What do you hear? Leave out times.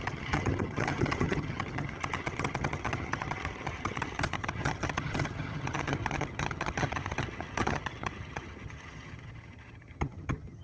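Aerial fireworks going off.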